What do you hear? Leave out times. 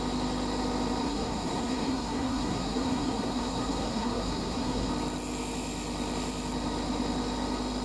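Bench grinder running with a steady motor hum while a twist drill bit is ground against its wheel to sharpen it. The grinding rasp shifts a few times.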